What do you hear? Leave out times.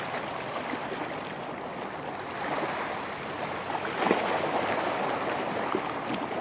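Ocean waves breaking on a beach.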